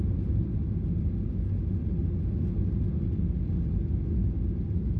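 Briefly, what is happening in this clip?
Steady low rumble inside the cabin of a Boeing 737-800 on final approach, heard from a window seat over the wing: its CFM56-7B engines and the airflow around the wing.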